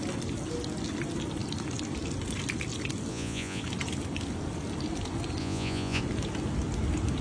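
Batter fritters deep-frying in a large wok of hot oil, sizzling steadily over a low rumble. Light clicks of a metal skewer and spatula against the fritters and pan come a few times.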